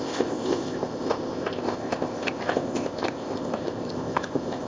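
A person chewing a mouthful of beef ball with chili sauce, heard as many small, irregular mouth clicks.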